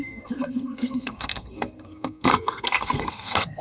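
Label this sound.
DVD case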